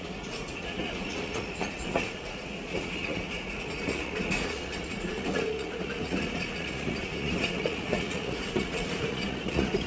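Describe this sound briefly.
Passenger train pulling out of the station, heard from an open coach doorway: steady wheel and running noise, with scattered clicks as the wheels cross rail joints and points.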